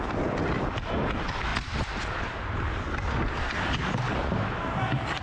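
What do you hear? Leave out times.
Steady wind rumble on a helmet-mounted action camera's microphone as a hockey player skates fast, with skate blades scraping the ice and a few sharp clacks of stick on puck.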